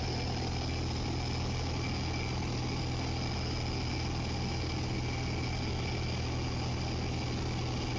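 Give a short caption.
Light aircraft's engine and propeller running steadily in flight, heard from inside the cabin, with a thin steady whine above the low engine note.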